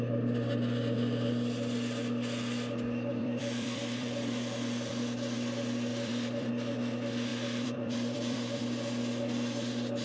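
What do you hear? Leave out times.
Grizzly variable-speed wood lathe turning at around 540 rpm with a steady motor hum, while a hand-held turning tool scrapes and shaves a rigid foam blank with a continuous hiss.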